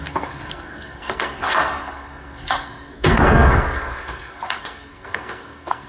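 Interior panel door being opened: a few knocks and a rustle, then a loud thud about three and a half seconds in that echoes briefly through the empty rooms.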